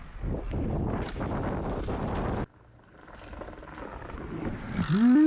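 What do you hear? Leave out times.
Wind rushing over the helmet-camera microphone and the Transition Sentinel 29er's tyres rolling and rattling down a loose dirt trail at speed.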